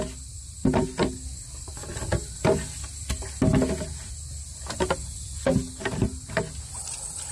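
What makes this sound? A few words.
knocks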